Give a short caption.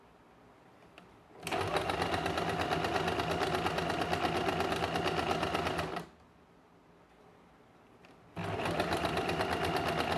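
Usha Janome Dream Stitch electric sewing machine stitching fabric in three runs of steady, fast needle strokes, with short pauses between them filled with small clicks and fabric handling.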